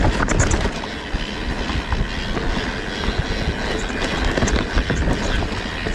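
Mountain bike rolling down a rough dirt trail: a steady rumble of tyres and wind on the microphone, with scattered clicks and rattles from the bike over roots and rocks.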